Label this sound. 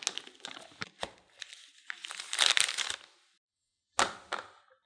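piping bag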